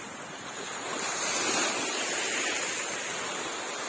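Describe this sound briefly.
Small sea waves lapping and washing over a pebble shore, a steady wash of water, with wind buffeting the microphone.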